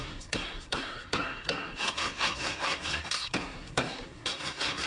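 Repeated sharp knocks, about two or three a second, as a PVC pipe assembly is struck down against the steel anvil of a bench vise to drive a short length of pipe inside a PVC fitting and double its wall. A few knocks ring briefly.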